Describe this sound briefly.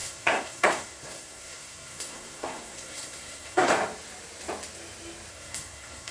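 A spatula scraping and knocking in a non-stick frying pan in short, irregular strokes as onion, coconut pieces and chilli powder are stirred and fried, over a faint steady sizzle.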